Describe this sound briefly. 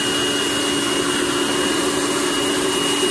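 Light taps and scrapes as hands and a small tool press casting sand into a wooden mould frame.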